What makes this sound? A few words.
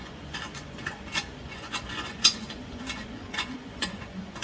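hand tool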